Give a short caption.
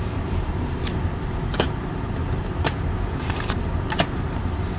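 Steady low hum with faint, scattered clicks and taps of trading cards being handled and set down on a table.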